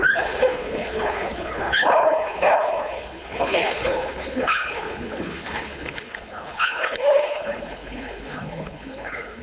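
A dog barking and yipping in short calls at intervals during an agility run, mixed with a person's voice.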